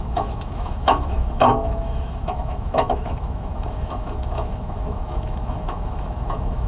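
Scattered light clicks and metallic taps of hands and a hand tool working the ground-wire connection behind a steel truck bumper, with two sharper knocks about a second in, over a steady low rumble.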